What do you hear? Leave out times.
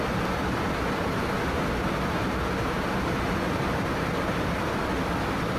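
Steady rushing noise of a Boeing 787 flight deck in cruise, even throughout.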